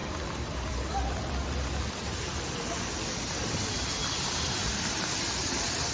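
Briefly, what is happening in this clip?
Traffic on a wet city street: a steady hiss of tyres on the rain-soaked road over a low rumble of engines.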